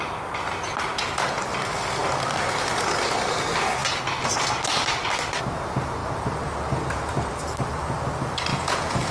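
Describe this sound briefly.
Skateboard wheels rolling on concrete, broken by several sharp clacks of the board's tail popping and landing.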